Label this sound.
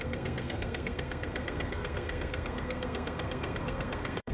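pedestrian crossing signal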